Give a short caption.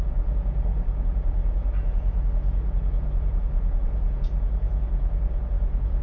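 Volvo semi-truck's diesel engine idling steadily with a low, even pulsing rumble, heard from inside the cab.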